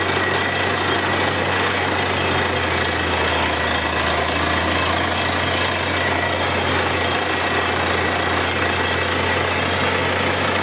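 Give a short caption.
Truck-mounted borewell drilling rig running hard while drilling with compressed air: a steady, loud din of its engine, air compressor and down-the-hole hammer, with air blasting rock dust up out of the borehole and a steady high whine throughout.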